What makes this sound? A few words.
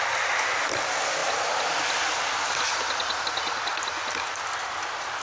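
traffic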